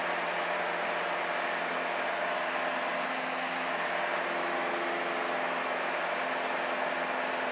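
Light aircraft's engine and propeller running steadily in flight, heard inside the cockpit as a constant drone with rushing air noise.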